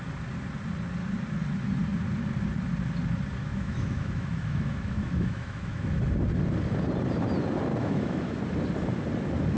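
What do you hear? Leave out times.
Wind buffeting the microphone outdoors.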